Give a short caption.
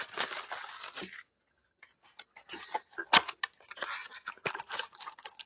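Plastic wrapping on trading card boxes and packs being torn open and crinkled, in repeated bursts of crackling tearing with short pauses between them.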